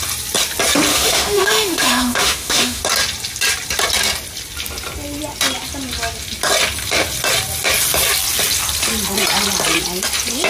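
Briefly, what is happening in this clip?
Metal spatula scraping and clinking against a metal wok as chopped garlic sizzles in hot oil.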